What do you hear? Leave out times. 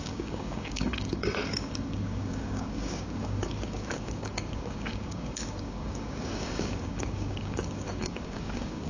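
Close-miked chewing and wet mouth sounds of a person eating herring under a fur coat, the layered beet-and-herring salad, from a spoon. Sharp clicks come and go throughout.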